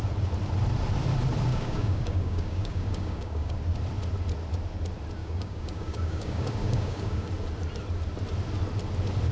Crewe St, Seahouses, UK - flagpole and iron work in wind ...
flagpole lanyard and iron work in wind ... xlr sass to zoom h5 ... bird calls from ... herring gull ... starling ... grey heron ... jackdaw ... lesser black-backed gull ... unedited ... extended recording ...